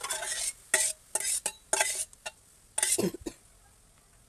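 Irregular clinks and scrapes of a utensil against a bowl and the wok as ground chili spice paste is added to hot oil and stirred, with a faint sizzle underneath.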